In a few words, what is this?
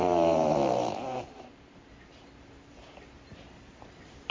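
fart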